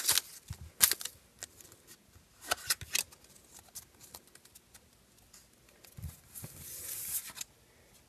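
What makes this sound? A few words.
card pack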